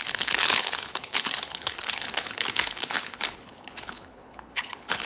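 Plastic packaging crinkling and rustling as a blind-box vinyl figure and its small accessory parts are unwrapped by hand. The crinkling eases off for a second or two past the middle, then starts again.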